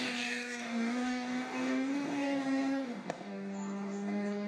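Four-wheel-drive rallycross cars racing, engines at high revs, with a pitch that climbs slightly and then drops about three seconds in, followed by a sharp click and a steady, lower engine note.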